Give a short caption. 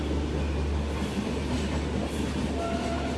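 A WAP-5 electric locomotive and its rake of double-decker passenger coaches passing through a station at speed: a loud, steady rumble of wheels on the rails.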